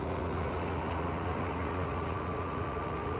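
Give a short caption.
Wheat thresher running steadily with its drive engine: a loud, continuous mechanical drone with a steady hum and a higher whine that fades in and out.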